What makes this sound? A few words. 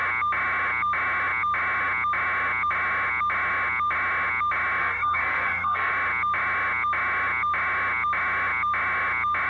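buzz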